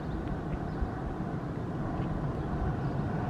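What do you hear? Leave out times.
S-Bahn electric train approaching, its rumble with a faint steady whine growing steadily louder.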